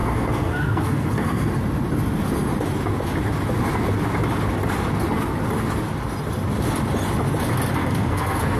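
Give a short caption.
CSX freight train's double-stack well cars rolling past, a loud, steady noise of steel wheels running on the rails.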